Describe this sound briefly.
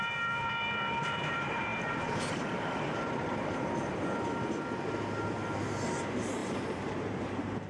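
Auckland AM class electric train passing close along the platform.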